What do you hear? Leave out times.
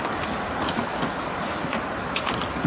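A handful of light clicks and knocks from a door being closed carefully, its handle and latch working, over a faint steady background hiss.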